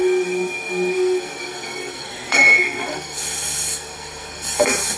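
3D printer's stepper motors giving two short steady tones, then a sharp clink that rings on, the loudest sound here. It is followed by two short hisses of aerosol hairspray being sprayed onto the glass print bed to make it tacky so the print will stick.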